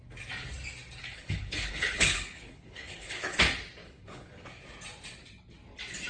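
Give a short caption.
Knocks and clatter of resistance-band exercise gear being handled: a bar with metal clips and chains picked up and set in place, with rustling in between.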